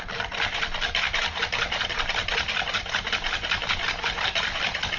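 A fork whisked quickly around a plastic bowl, scraping and clicking against its sides at about eight strokes a second, as granulated sugar is worked into red wine vinegar to dissolve it for a dressing.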